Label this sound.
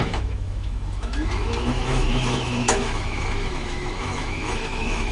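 bicycle wheel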